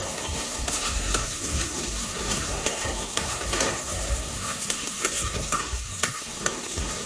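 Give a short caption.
Food sizzling and frying in a hot pan while it is stirred, with frequent short scrapes and clicks of the utensil against the pan.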